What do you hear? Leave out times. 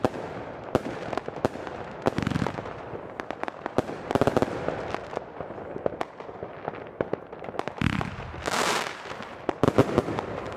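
Fireworks going off: a dense, irregular run of bangs and crackles.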